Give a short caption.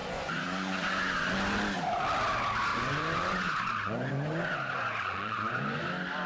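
Rally cars driven hard on tarmac: engines revving up and down over and over as they are thrown around cones, with tyres squealing in long slides.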